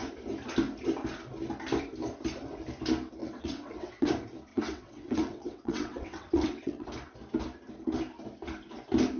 Sound effects > Objects / House appliances
WATRPlmb-Samsung Galaxy Smartphone, CU Plunger, Plungering on Toilet Nicholas Judy TDC
A plunger plungering on a toilet.
foley, Phone-recording, plunger, toilet, water